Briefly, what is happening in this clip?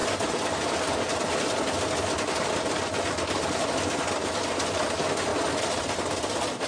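Front-loading washing machine spinning hard out of balance, its cabinet shaking and banging in a loud, continuous rapid clatter as the door flaps and the metal panels rattle and break away. The machine is destroying itself.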